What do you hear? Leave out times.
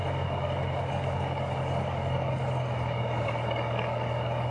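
Two-foot gauge geared locomotive running along its track: its internal-combustion engine drones steadily, with the driveshaft and wheels rolling over the rails.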